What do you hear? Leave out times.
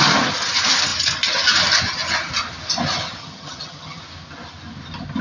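Demolition machinery working at a distance: a steady low rumble with clanking, clattering bursts.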